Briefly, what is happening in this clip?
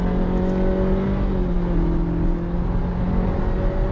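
Turbocharged Honda car engine running under way, heard from inside the cabin over steady road noise.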